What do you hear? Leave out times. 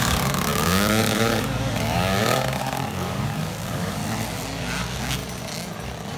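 Several dirt bike engines revving as the bikes race around a motocross track, their pitch rising and falling with the throttle.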